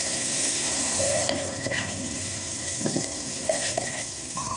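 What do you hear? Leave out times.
Potato, carrot and onion chunks sizzling as they sauté in a Philips multicooker's nonstick inner pot on its Sauté/Sear setting, with a few clicks and scrapes of a plastic spoon stirring them.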